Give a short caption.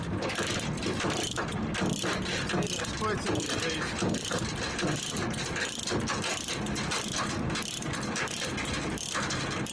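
Forged steel ratchet load binder clicking over and over as its handle is worked back and forth, the pawl ratcheting to draw a G70 transport chain tight.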